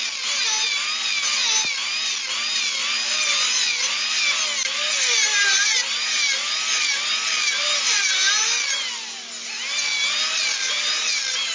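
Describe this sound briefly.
Handheld electric planers shaving a red hardwood beam, the motors' pitch wavering up and down repeatedly as the blades bite, with a steady low hum underneath and two short lulls between passes.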